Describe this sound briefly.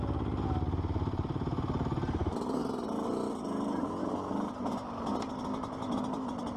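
Yamaha YZ125 two-stroke dirt bike engine running at a steady, rapid idle.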